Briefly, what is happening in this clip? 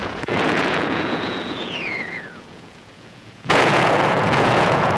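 Artillery shell explosions on an old film soundtrack.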